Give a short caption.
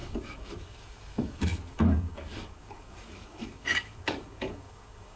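A series of irregular, sharp knocks and clicks of hard objects being handled.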